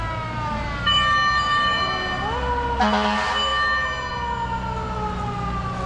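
Several fire truck sirens wailing together, each one sweeping up quickly and then falling slowly in pitch, over a steady low engine rumble. Two short hissing blasts cut in, about two and a half seconds in and again near the end.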